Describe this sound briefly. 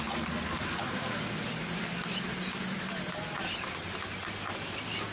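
A scattered series of faint, sharp, irregular clicks and ticks, some in quick pairs or triplets, over a quiet background.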